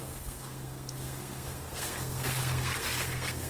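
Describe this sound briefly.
Soft squishing and rustling as hands handle a raw stuffed chicken, kitchen twine and a paper towel, with a few light clicks.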